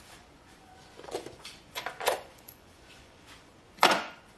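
Hand tools and bolts being handled: a few light metallic clinks and clatters, then a sharper knock about four seconds in.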